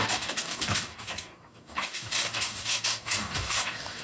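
A run of short, irregular rustles and clicks, loudest near the start and about a second in, over a faint low hum.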